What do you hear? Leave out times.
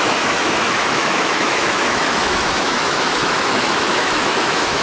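Waterfall pouring down a rock face close by: a loud, steady, unbroken rush of water.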